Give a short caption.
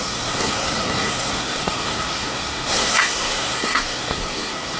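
Wood fire burning down in a fire stand: a steady hiss with a few sharp pops and crackles.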